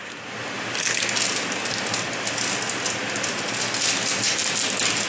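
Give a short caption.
Food frying in a skillet, sizzling with many small crackles and pops, over the steady noise of a kitchen exhaust fan.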